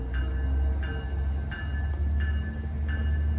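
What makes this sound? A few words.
crossing bell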